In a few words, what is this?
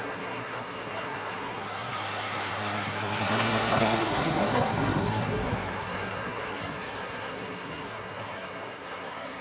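diesel locomotive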